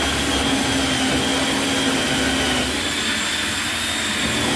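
Cordless drill running steadily at speed, boring a pilot hole into solid pine wall boards.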